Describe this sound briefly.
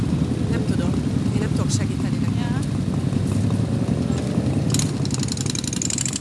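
A procession of motorcycles, mostly cruisers, rolling slowly past one after another, their engines making a steady low rumble.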